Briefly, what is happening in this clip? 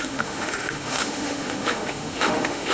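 Close-up wet chewing of raw beef liver with fresh Thai basil leaves: many small mouth clicks and smacks.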